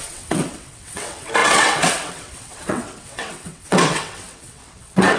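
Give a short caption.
Tools and an electric cord being handled and loaded onto a wheelbarrow: about five separate clatters and knocks.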